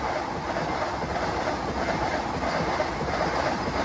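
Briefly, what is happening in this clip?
Vande Bharat Express electric trainset passing close by at speed: a steady, loud rush of wheel and rail noise.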